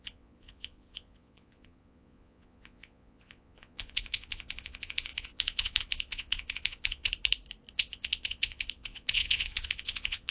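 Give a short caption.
Plateless, undampened Klippe T custom mechanical keyboard with JWK Lilac linear switches and PBT keycaps: a few scattered single keystrokes.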